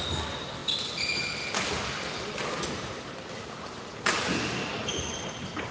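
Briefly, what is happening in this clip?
Badminton hall ambience.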